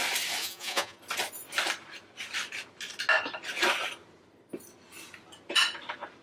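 Foam takeout containers and plastic forks being handled on a table: a scraping rustle, then scattered light clicks and scrapes, and a foam clamshell lid opened near the end.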